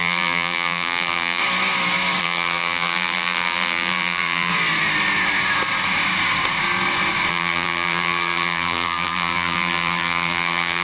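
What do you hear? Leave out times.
Late model race car's V8 engine running hard under racing load, heard onboard over heavy wind and tyre noise. Its pitch dips and climbs again several times as the car lifts for the turns and accelerates down the straights.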